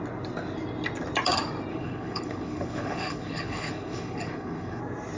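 Metal spoon clinking against a ceramic bowl a few times, the loudest knock about a second in.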